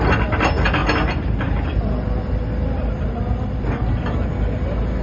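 Hydraulic excavator running steadily, its hydraulics working as the Iwafuji GFB-90S feller-bucket-grapple attachment swivels and tilts. A cluster of sharp clicks and knocks comes in the first second or so, and a couple more about four seconds in.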